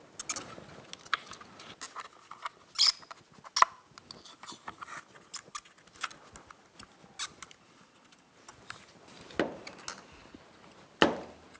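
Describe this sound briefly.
Plastic clicks, snaps and scrapes as the plastic housing of a Suzuki GSX-R1000 fuel pump assembly is handled and pressed together over a new pickup filter. Irregular small clicks throughout.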